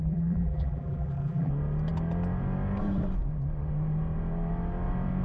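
Subaru WRX turbocharged 2.4-litre flat-four at full throttle, heard from inside the cabin: revs climb steadily in second gear, there is an upshift about two and a half seconds in, then revs climb again in third. The engine is running a JB4 custom map at about 23 psi of boost.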